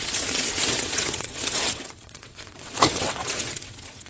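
Dry leaves and grass rustling and crackling as brush is pushed aside, dense for the first two seconds and then sparser, with one sharp crack about three seconds in.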